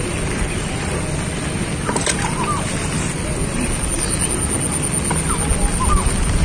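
Outdoor background sound: a steady high-pitched whine over a low rumble, with a few faint short calls and one sharp click nearly two and a half seconds in.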